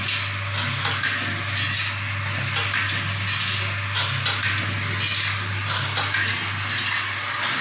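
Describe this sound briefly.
Automatic counting and packing machine running: its vibratory bowl feeder hums steadily while small hard pieces rattle and clink in the stainless steel bowl. Regular sharp clacks come from the machine throughout.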